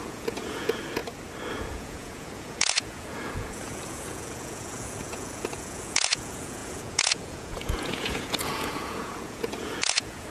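Camera shutter clicks, four short sharp clicks spaced a few seconds apart, over a steady faint outdoor background.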